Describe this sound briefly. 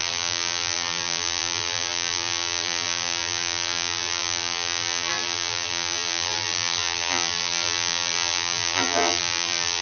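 Chopped onion, tomato and green chilli frying in butter in a nonstick pan, with a steady sizzle.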